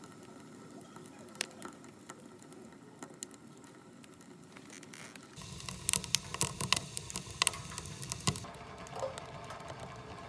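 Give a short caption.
Wood fire crackling inside a small steel camping rocket stove: a faint, irregular run of small snaps and pops.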